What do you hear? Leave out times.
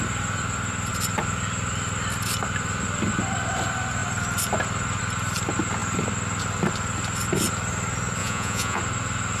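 Steady drone of insects.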